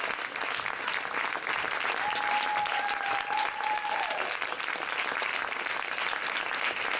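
Theatre audience applauding with dense, steady clapping after a dance performance ends. About two seconds in, one person in the crowd holds a long cheer for about two seconds.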